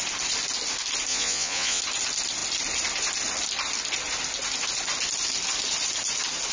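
Heavy rain falling steadily: a dense, even hiss with many small drop ticks.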